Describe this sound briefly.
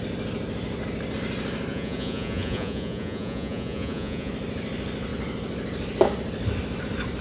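Light clicks of plastic parts being handled.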